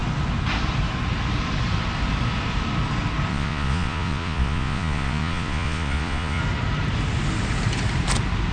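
Steady low rumble of outdoor city noise heard from high up, with two brief sharp clicks: a faint one about half a second in and a louder one near the end.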